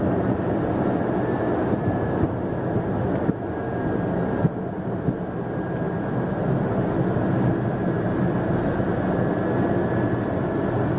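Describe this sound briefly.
Pilatus PC-12's single Pratt & Whitney PT6A turboprop engine and propeller running steadily, heard from inside the cockpit during the landing rollout.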